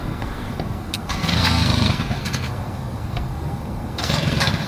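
An engine running steadily in the background, swelling briefly about one and a half seconds in; a short hiss near the end.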